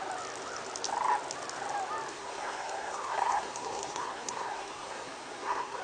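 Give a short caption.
A large flock of sandhill cranes calling: a continuous chorus of many overlapping calls.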